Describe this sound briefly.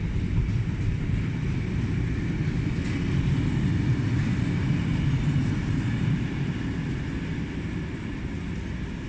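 Freight train's bogie oil tank wagons rolling past on the rails.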